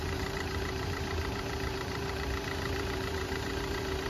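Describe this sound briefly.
Maruti Suzuki Ciaz's 1.3-litre DDiS four-cylinder turbo-diesel idling steadily, heard with the bonnet open.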